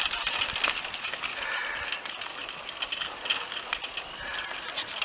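Gravel crunching and rattling under the tyres of a recumbent trike and the paws of a dog trotting beside it, heard as a steady hiss with many small irregular clicks.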